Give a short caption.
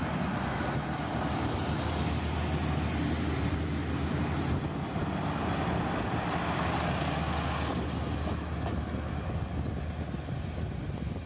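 Kominato Railway KiHa 200 diesel railcar pulling away and passing close by: its diesel engine running under power with a steady low drone, over the rumble of wheels on the rails.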